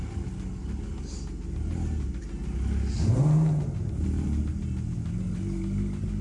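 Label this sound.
car engine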